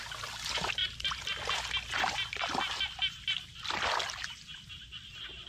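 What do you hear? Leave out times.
Shallow muddy paddy water splashing and sloshing as a woven bamboo plunge-basket fish trap is worked into it and a hand gropes inside the basket.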